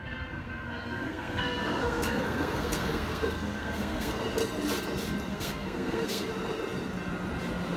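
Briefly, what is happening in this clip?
Amtrak Pacific Surfliner passenger train passing close by at a grade crossing.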